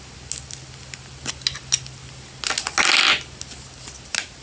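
Metal scissors and plastic glue sticks handled over a glass bowl: a few light clicks, then a louder brief clatter about two and a half seconds in.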